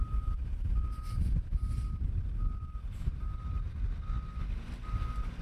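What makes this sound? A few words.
backup alarm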